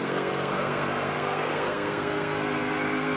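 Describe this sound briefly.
Race car engine at racing speed from inside the cockpit.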